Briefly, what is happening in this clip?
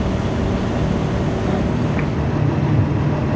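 Engine idling steadily, a low even hum.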